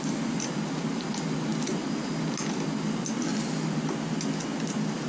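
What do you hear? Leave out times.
Scattered light metallic clicks and taps as a harmonic balancer puller is fitted and adjusted by hand on a Jeep 4.0 inline-six's crankshaft balancer.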